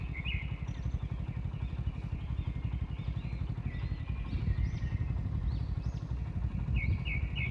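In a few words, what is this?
engine and birds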